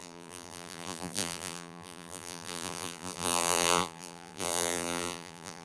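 Yarn being drawn with a needle through woven plastic sack material: two scratchy pulls, about three and four and a half seconds in, with a few faint small ticks of the needle on the sack.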